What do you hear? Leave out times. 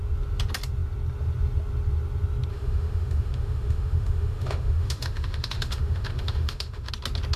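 Computer keyboard being typed on in several quick bursts of keystrokes with pauses between, over a steady low hum.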